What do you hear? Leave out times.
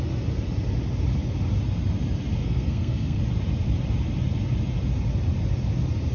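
Steady drone of a light aircraft's engine and propeller in flight, heard from inside the cabin.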